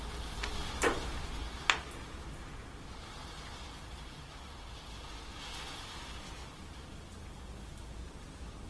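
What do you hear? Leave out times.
Rain falling and dripping off a roof edge.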